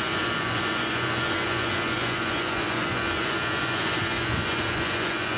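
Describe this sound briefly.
Cordless electric beard trimmer running steadily as it trims a man's beard along the jaw and neck, a constant even hum with no stops.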